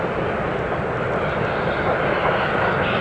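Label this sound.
steam locomotive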